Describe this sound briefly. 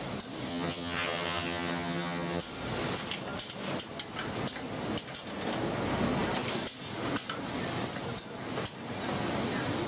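Spiroflow Pacepacker automatic bagging line running.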